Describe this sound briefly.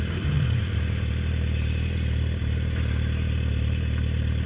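Sport motorcycle engine running steadily, heard from the rider's seat.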